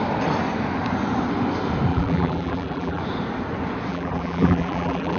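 Road traffic on a residential street: the steady rush of passing cars' tyres and engines, with a short thump near the end.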